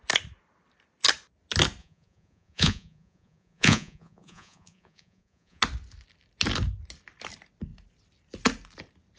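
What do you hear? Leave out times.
Slime being squeezed and pressed by hand, giving sharp crackles and pops.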